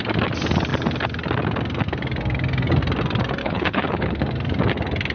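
A small fishing boat underway at speed: its motor running steadily under wind buffeting the microphone and water rushing and splashing along the hull.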